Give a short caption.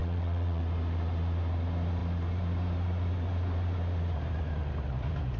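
Honda CB650R's inline-four engine running under way on a ride.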